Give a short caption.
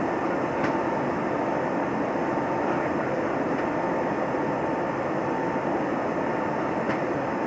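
Steady cabin noise inside an Airbus A320neo in flight: an even rush of engine and airflow from the Pratt & Whitney geared turbofans, with a steady whining tone over it.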